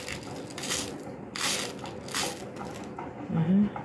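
Seed beads shifting and rattling in a plastic tub as a beading needle is scooped through them to pick beads up, in several short bursts.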